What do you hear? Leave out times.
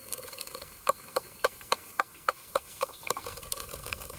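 Sharp knocks with a ringing pitch.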